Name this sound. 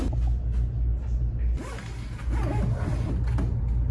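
printer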